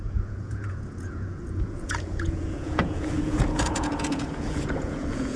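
Handling noise as a freshly caught bass is unhooked on a boat deck: two thumps at the start, then scattered light clicks and rattles, over steady wind.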